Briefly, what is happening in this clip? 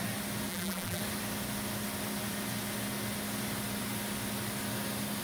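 Large multi-spindle CNC router running, a steady mechanical hum with a constant high whine and even hiss.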